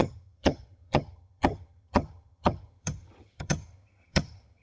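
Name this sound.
wood striking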